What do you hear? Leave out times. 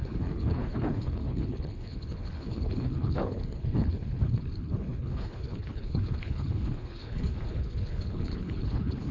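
Wind rumbling and buffeting on the microphone of a camera riding on a moving bicycle, mixed with the rumble of tyres rolling on asphalt. A few brief knocks come through, such as when the wheels hit bumps.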